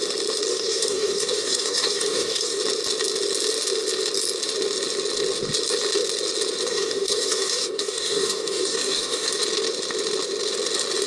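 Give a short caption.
Stick (MMA) welding arc crackling and sizzling steadily as an electrode burns along a bead on thick steel.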